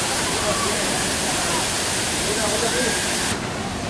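Loud steady hiss of blank analog videotape static (tape noise between recorded segments), cutting off abruptly about three and a half seconds in.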